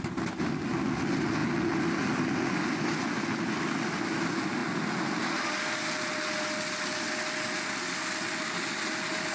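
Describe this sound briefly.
G-70 hybrid rocket engine firing on a horizontal test stand.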